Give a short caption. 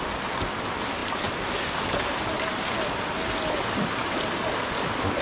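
Steady rush of river rapids, white water churning around an inflatable raft as it runs downstream.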